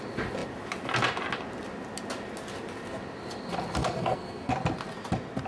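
Plastic drink bottles taped into a measuring device, handled and turned: a few light knocks and crinkles over a steady background hiss.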